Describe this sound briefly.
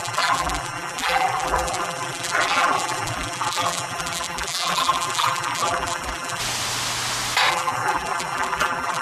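An irregular series of sharp knocks and clanks, a couple of dozen over the stretch, several with a short ring, over a steady low hum.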